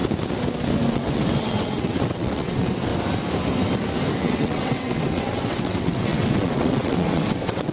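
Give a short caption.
Racing kart engines running on a circuit during qualifying laps, a steady loud engine noise that rises and falls a little as the karts pass.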